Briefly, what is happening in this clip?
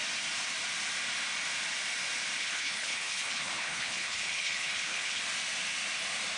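Steam locomotive at a standstill with steam escaping in a steady, unbroken hiss, without the beat of exhaust chuffs.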